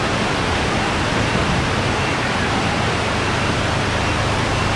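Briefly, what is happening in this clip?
Super heavy rain pouring down steadily, splashing on wet pavement and the market roofing.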